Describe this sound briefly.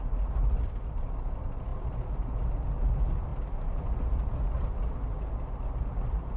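Steady driving noise heard from inside a moving car on a paved highway: a constant low rumble of tyres, engine and wind.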